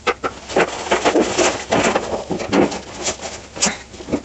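Rustling of fabric and light knocks as laundry is handled and pulled out of a clothes dryer, a scatter of short, irregular sounds.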